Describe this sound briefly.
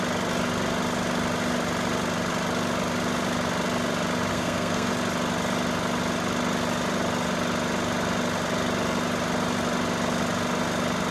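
Cine film projector running: a steady mechanical hum that does not change.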